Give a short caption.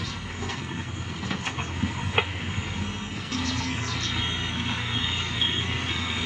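JCB 3DX backhoe loader's diesel engine running steadily while the backhoe digs mud and loads it into a tractor trolley.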